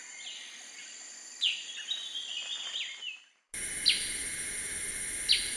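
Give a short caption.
Black-headed bulbul calls from spliced recordings.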